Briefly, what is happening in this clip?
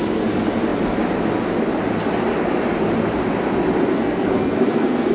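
Steady, loud rumble of wind and rough sea heard aboard a ship ploughing through a storm.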